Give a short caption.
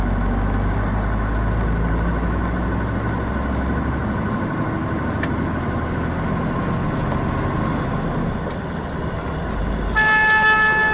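Engine and road noise heard from inside a moving vehicle's cab, a steady low rumble.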